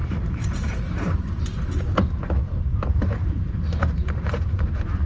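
Light, irregular clicks and taps of a plastic mud guard being handled and pressed into place against a car's front wheel arch, over a steady low hum.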